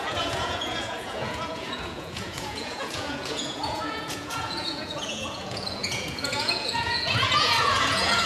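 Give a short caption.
A handball being bounced on a sports-hall floor amid players' and spectators' voices calling out, echoing in the large hall.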